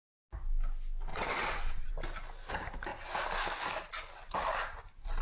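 Cardboard trading-card box (a Panini Certified hobby box) being opened by hand: scraping, rustling and tearing of the lid and flaps, with the packs inside brushed, starting suddenly about half a second in.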